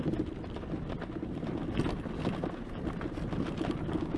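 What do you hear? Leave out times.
Wind buffeting the microphone on a moving Hecht 59399 electric ATV, with the steady rumble of the ride over rough ground and many small knocks and rattles from the quad.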